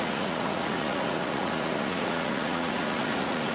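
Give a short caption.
Light aircraft's engine and propeller droning steadily, heard from on board.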